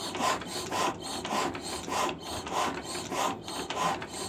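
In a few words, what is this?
engine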